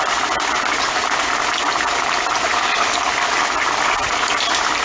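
A pot of lima beans and ham hocks boiling steadily, the broth bubbling with a constant hiss of small pops.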